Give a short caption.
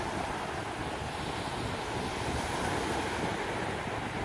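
Wind blowing on the microphone, steady, over the wash of small waves on choppy open water.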